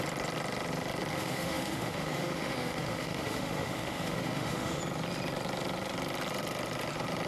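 Steady, even hum of a fishing boat's motor running, holding one pitch without change.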